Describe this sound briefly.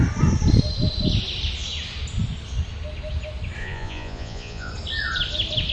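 Birds chirping over a steady low background hum.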